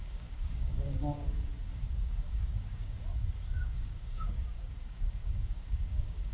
Audio recorded by Helen Geglio. Buffalo wallowing in pond and nearby birds. Recorded at an Arts in the Parks Soundscape workshop at Ouabache State Park, Bluffton, IN. Sponsored by the Indiana Arts Commission and the Indiana Department of Natural Resources.
21 July 2019, ~16:00